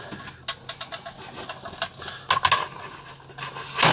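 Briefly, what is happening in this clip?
Plastic toy diorama playset being handled and placed on a table.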